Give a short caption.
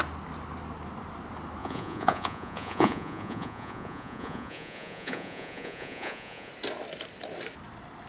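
Brand-new skateboard being ridden: irregular sharp clacks of the tail popping and the board and wheels landing and hitting the ramps, over the lower rolling noise of the wheels on painted concrete.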